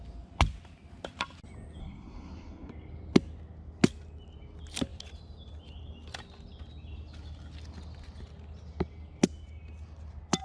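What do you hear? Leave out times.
Fiskars X5 camping axe chopping into wood.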